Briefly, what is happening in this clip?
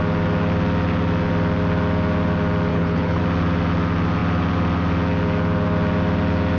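Paramotor engine running steadily at constant throttle: one unchanging drone with no rise or fall in pitch.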